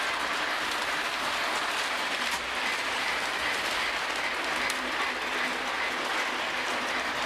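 Lionel O-gauge model trains running on Fastrack, making a steady rolling noise of wheels and motors on the track.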